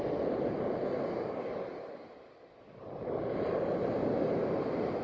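Sea surf rushing up and washing over the beach in two swells, the second building about three seconds in.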